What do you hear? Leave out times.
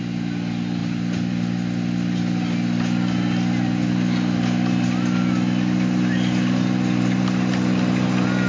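Engine of a miniature narrow-gauge park railway locomotive running steadily as it hauls its carriages, a low even hum that grows louder as the train draws closer.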